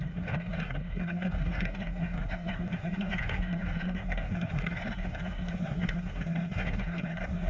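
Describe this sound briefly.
Bobsleigh running down an ice track, heard from on the sled: its steel runners on the ice make a loud, steady low rumble, with frequent small knocks and rattles from the sled.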